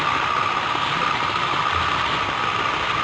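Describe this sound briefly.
Wind buffeting the microphone in uneven low rumbles, under a steady high-pitched drone.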